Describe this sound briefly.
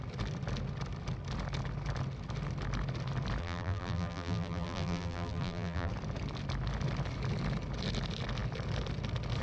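Specialized Tarmac SL7 road bike riding over cobblestones, heard through a handlebar-mounted action camera: a steady, dense rattle and rumble from the tyres and frame.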